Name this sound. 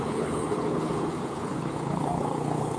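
bus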